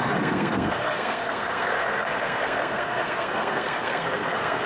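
Steady hum of vehicle engines and traffic, with a heavier low rumble in the first second.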